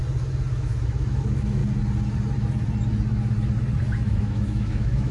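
Car engine and road noise heard from inside the cabin while driving slowly: a steady low drone.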